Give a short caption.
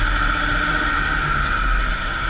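A 1979 Arctic Cat El Tigre 6000 snowmobile's liquid-cooled Suzuki 440cc two-stroke engine running under way. Its pitch rises and falls again and again as the throttle is worked.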